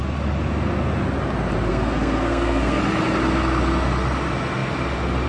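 Double-decker city bus's engine running as it drives along a street, a steady low hum with traffic noise.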